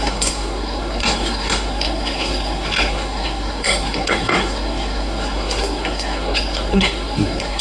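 Spoons and forks clinking and scraping against ceramic plates and soup bowls while eating, an irregular scatter of light clicks with a few sharper ones about a second in, around two and a half seconds in and between three and a half and four and a half seconds in.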